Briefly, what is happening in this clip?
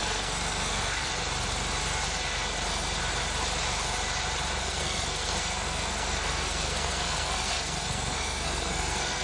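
US Coast Guard MH-65 Dolphin twin-turbine helicopter running on the ground with its rotors turning: a steady high turbine whine over the rotor noise.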